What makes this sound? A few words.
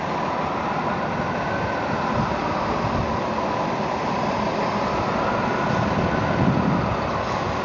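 machinery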